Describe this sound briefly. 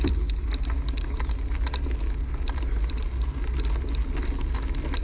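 Wind buffeting the microphone of a camera riding along a gravel dirt road, with a steady low rumble and tyres crackling and rattling over loose stones.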